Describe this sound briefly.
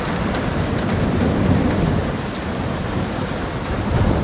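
Heavy rain falling steadily in a thunderstorm, with low rumbles of thunder swelling a few times.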